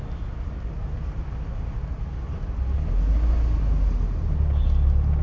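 A small car's engine and road rumble heard from inside the cabin as it drives slowly. About halfway through it grows louder, with the engine note rising slightly as the car picks up speed.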